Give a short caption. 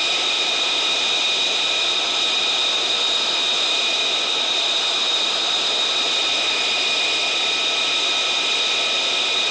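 F-35A Lightning II's single F135 turbofan idling on the ground before taxi: a steady high whine over a rushing hiss.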